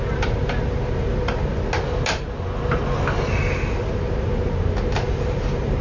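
Scattered sharp clicks and light knocks of parts being handled on a Stihl MS 250 chainsaw during reassembly, the loudest about two seconds in, over a steady low hum.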